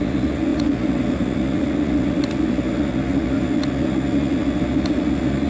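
Steady low electrical hum with hiss, and three faint clicks of the drive's keypad arrow button being pressed, about a half, two, and four and a half seconds in.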